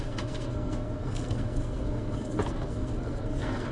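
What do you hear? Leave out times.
Steady low hum of kitchen machinery, with a few short sharp clicks and taps of a knife working meat on a plastic cutting board.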